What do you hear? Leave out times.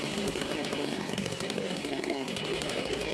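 FarmerTec G388 chainsaw, a copy of the Stihl MS380 with its 72cc two-stroke engine, running hard while it cuts rounds off a log.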